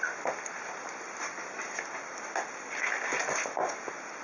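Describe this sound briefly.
Five-week-old puppies play-fighting: scattered short yips and squeaks mixed with scuffling.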